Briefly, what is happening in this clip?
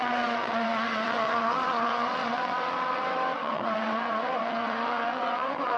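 Rally cars driven hard on a tarmac stage, their engines revving up and down as they change gear through the corners, heard over several separate shots that cut suddenly a few times. The first car is an E30 BMW M3 with its four-cylinder engine.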